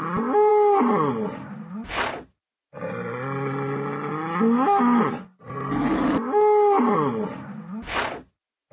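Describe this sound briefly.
A bull bellowing: a long low moo.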